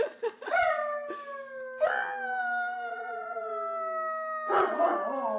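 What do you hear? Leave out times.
Bernese mountain dog howling.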